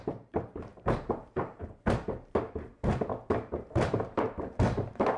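Two people drumming a rhythm with their hands on a tabletop: an even run of thumps and slaps, about four a second, getting louder about one and a half seconds in.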